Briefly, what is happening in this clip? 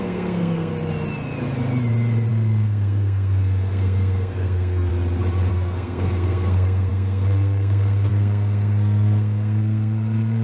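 Dodge Viper race car's engine heard from inside the cockpit at full throttle.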